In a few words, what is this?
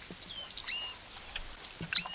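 manatee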